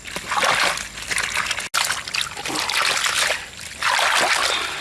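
Water sloshing and trickling as a woven bamboo basket is dipped into shallow muddy water and lifted, the water draining through the weave, in three surges.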